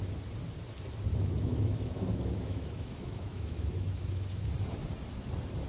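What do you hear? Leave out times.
Steady rain falling, with rolling thunder rumbling low underneath.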